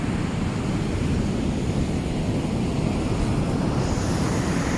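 Steady rushing of sea surf and wind, with wind rumbling on the microphone. A higher hiss comes in about four seconds in.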